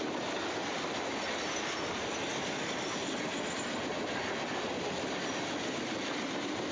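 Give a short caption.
Freight train cars rolling past close by.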